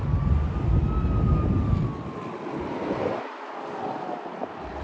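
Heavy diesel trucks passing on a highway, engine rumble and tyre noise loudest in the first two seconds. A faint siren wails underneath, its pitch rising and then falling slowly.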